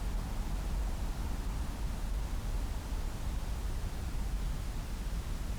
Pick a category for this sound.
Soundscapes > Nature